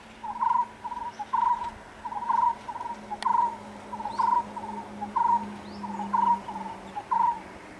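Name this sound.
bird call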